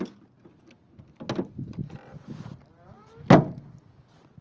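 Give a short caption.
Trunk lid of a 1939 Ford street rod swung down and shut.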